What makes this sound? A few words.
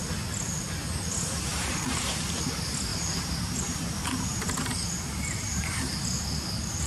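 insects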